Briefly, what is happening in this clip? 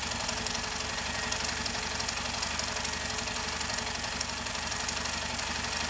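Yamaha Ténéré motorcycle engine running steadily at idle with a strange noise from inside the engine that the owner is trying to track down.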